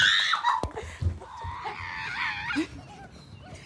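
Children shrieking and laughing in high-pitched excited bursts, loudest at the start, with a dull knock a little under a second in.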